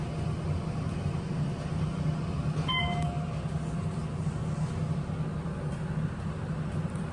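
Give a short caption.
Otis elevator ride heard from inside the car: a steady low hum as it travels.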